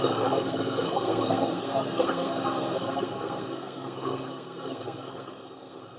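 Aircraft piston engines droning steadily with a low hum, fading away over the last few seconds.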